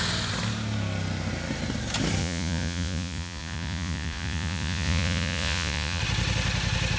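Yamaha Ténéré 700's 689 cc parallel-twin engine revving as the motorcycle pulls away on a short ride and comes back. The engine note eases off in the middle and rises again about four and a half seconds in.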